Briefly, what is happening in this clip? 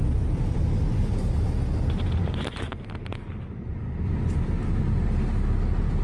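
Car running up a winding mountain road, heard from inside the cabin: a steady, loud engine and road rumble.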